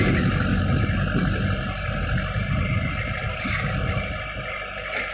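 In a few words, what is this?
backhoe loader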